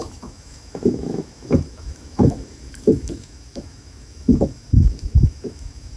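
A series of short, dull, low knocks and thumps at an uneven pace, roughly one or two a second.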